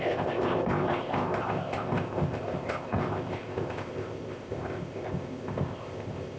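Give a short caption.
Electric train running along the track, heard from the driver's cab.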